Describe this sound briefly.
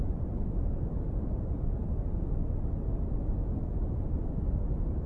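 A sonified space recording, presented as the sound of Saturn's moon Iapetus.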